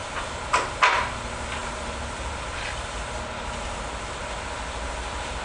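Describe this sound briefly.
A few light taps.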